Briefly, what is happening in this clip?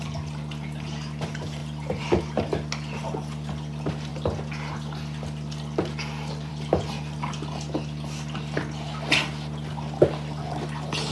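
Scattered light clicks and taps over a steady low hum.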